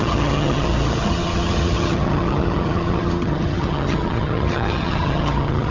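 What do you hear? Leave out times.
Crane truck's engine running at a steady speed, a constant hum with a low rumble under it.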